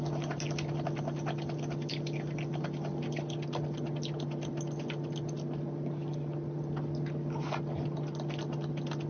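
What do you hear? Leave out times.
Someone eating at a table: chewing, with scattered sharp clicks of chopsticks and a spoon against dishes.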